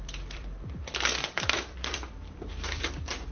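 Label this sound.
plastic wrapping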